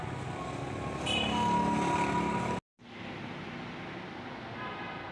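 Street traffic noise with a vehicle horn held for about a second and a half partway through. The sound then cuts out for a moment and a quieter steady background noise follows.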